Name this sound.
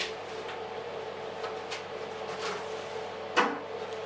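metal scraping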